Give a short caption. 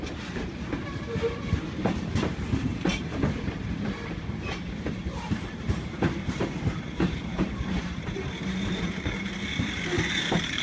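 CSX freight train of boxcars rolling past, wheels clicking rapidly over rail joints.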